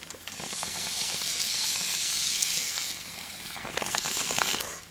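Someone taking a long draw of cannabis smoke: a steady hissing inhale, with a rapid patter of small pops about four seconds in.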